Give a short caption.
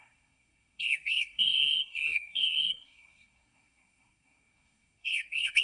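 Oriental magpie-robin singing.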